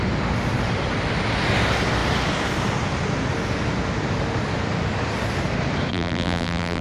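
Steady road traffic noise from cars and other vehicles on a multi-lane city road, growing briefly louder about two seconds in.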